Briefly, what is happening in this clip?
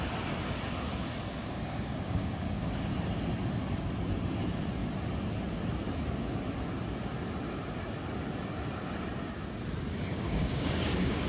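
Ocean surf breaking and washing up the beach.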